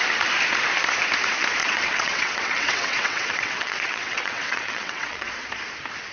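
Applause: many hands clapping in a dense, steady patter that dies away over the last few seconds.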